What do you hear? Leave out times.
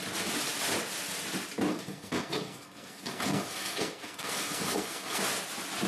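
Rummaging through a freezer: continuous rustling of frozen packages with repeated knocks and clunks of containers being moved.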